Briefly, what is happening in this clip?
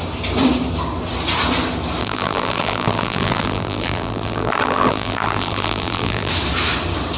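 Handheld bidet sprayer spraying a steady hissing jet of water. A few short knocks.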